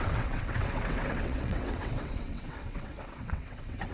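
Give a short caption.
Wind buffeting the microphone of a mountain biker riding downhill on a trail, with tyre noise on dirt and frequent clicks and rattles from the bike over rough ground.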